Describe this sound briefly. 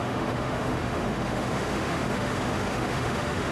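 Coin-operated front-loading washing machine running, a steady rumble of its drum churning water and laundry.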